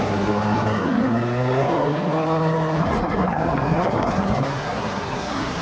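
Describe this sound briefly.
Car engines in city traffic.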